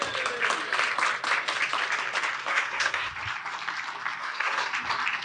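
Audience applauding, the clapping starting suddenly just after the start and going on steadily.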